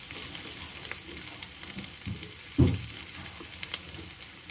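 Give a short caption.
Sliced onions sizzling and crackling in hot oil in a nonstick frying pan while a wooden spatula stirs and scrapes them.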